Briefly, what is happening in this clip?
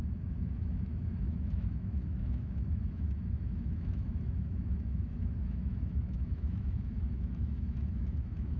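Steady low rumble inside the cabin of an Airbus A380 taxiing: engines at low thrust and the airframe and wheels rolling along the taxiway, heard through the fuselage.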